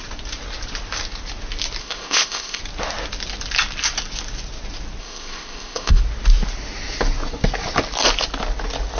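Plastic shrink-wrap on a sealed trading-card box being crinkled and torn, in scattered sharp crackles. Two dull thumps from the box being handled come about two-thirds of the way in.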